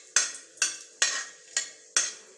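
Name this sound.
spoon on pan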